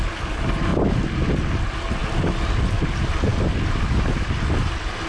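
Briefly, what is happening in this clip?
Wind buffeting the microphone of a camera on a moving bicycle, a continuous low rumbling rush with uneven gusts, mixed with the rumble of the tyres on the pavement.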